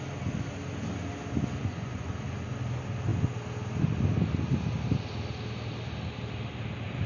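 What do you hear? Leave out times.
Single-cylinder engine of a Yamaha XTZ 250 Ténéré motorcycle idling steadily.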